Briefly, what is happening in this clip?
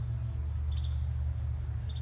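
Insects chirping and droning.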